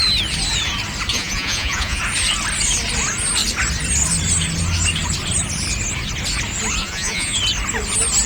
With passing cars, voices and a drony train.
Region Midtjylland, Danmark, 28 September 2022, 17:38